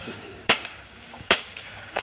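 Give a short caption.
Chatar patar crackling firecracker going off while floating on water in a plastic bucket.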